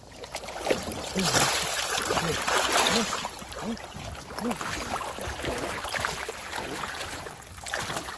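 Water sloshing and splashing as a black Labrador retriever wades through shallow river water with a duck in its mouth and a hunter in waders steps in to take it.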